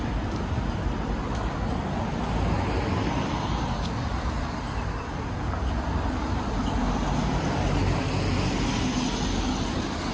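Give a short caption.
Street ambience on a windy night.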